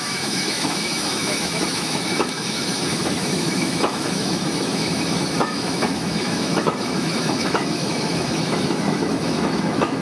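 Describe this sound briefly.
NCB No.49, an 0-6-0 saddle-tank steam locomotive, hissing steam as it starts away with its train of carriages.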